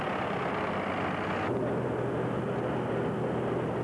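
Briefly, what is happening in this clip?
Ship's diesel engine running with a steady drone and a low hum.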